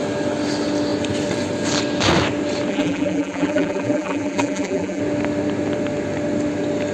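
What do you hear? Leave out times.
A steady mechanical hum.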